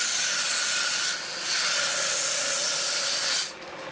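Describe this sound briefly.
Table saw ripping a wooden board lengthwise: the blade cutting with a steady, loud hiss.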